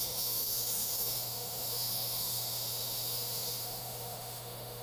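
Airbrush spraying in one steady hiss of several seconds that starts suddenly and fades out near the end, laying black paint over white to tone it down.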